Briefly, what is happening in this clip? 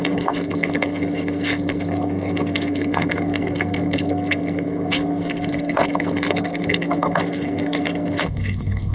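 Shih Tzu mix dog eating a raw-food meal of ground meat from a glass bowl: wet chewing and mouthing, with scattered small clicks, one sharp click late on. A steady low hum runs underneath.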